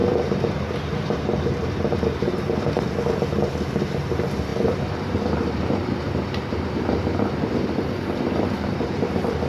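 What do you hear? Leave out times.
A steady mechanical hum, with a few light clicks.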